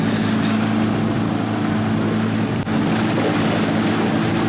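A small fishing boat's motor running steadily at constant speed, an even hum under the rush of wind and water.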